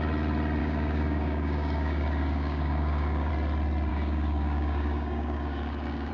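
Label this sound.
engine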